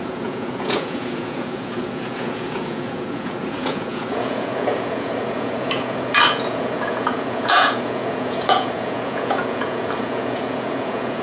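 Metal clinks and knocks of a disc brake caliper and its parts being handled and fitted at the front wheel, the loudest three coming close together past the middle, over a steady background hum.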